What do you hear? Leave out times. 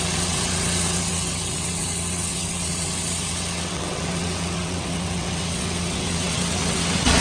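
Pressure washer spraying a concrete patio, a steady hiss of high-pressure water over the hum of the machine, rising and falling in loudness as the wand moves.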